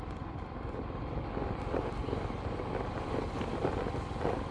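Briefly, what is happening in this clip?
Motorcycle running steadily at low speed, with a low rumble and occasional sharp knocks.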